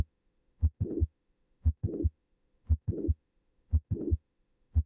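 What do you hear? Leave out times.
Heart sounds of mitral valve prolapse heard through a stethoscope at the apex.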